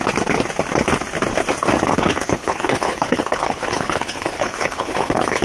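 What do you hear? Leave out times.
Night chorus of frogs and insects: dense, irregular crackling clicks over a steady high-pitched insect hum. It is the sound that goes on every night from about 7 pm until 7 or 8 in the morning.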